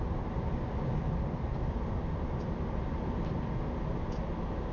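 Steady low rumble inside a Boeing 737-800's flight deck while taxiing, engines at idle, with a few faint ticks; it cuts off suddenly just before the end.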